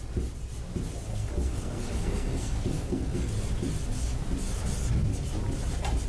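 Marker writing on a whiteboard: a run of short scratching strokes, over a steady low rumble.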